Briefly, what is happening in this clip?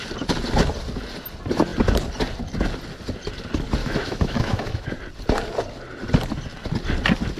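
Downhill mountain bike riding a rough trail: tyres over the ground, with the bike rattling and knocking sharply and often over a steady rumble of wind on the GoPro's microphone.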